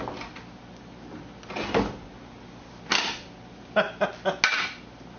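Hollow wooden clunks and knocks from a large handmade wooden padlock being handled, with a thump about two seconds in and a quick run of sharp knocks a little later.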